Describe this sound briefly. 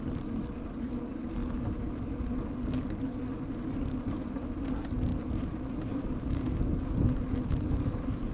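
Riding a bicycle on city streets.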